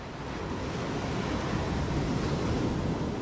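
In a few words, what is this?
waves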